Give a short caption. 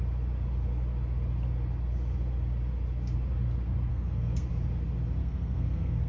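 Steady low engine drone, with a few short sharp clicks scattered over it.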